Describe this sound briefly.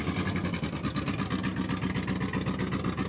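Engines of compact demolition derby pickup trucks running loud and steady as the trucks drive slowly past close by, with a fast pulsing rumble.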